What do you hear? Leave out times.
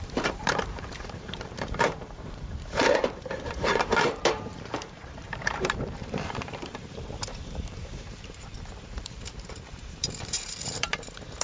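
Metal camp cookware and utensils being handled: irregular sharp clicks, knocks and clinks, in clusters with short gaps between them.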